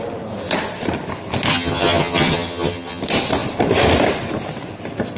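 A folded sheet of paper being unfolded by hand, rustling and crinkling in a string of uneven crackles.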